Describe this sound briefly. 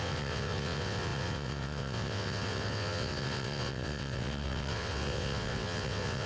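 Onboard sound of a dirt-track street stock race car's V8 engine running hard at racing speed, a loud, steady drone with brief small dips as the driver lifts for the corners.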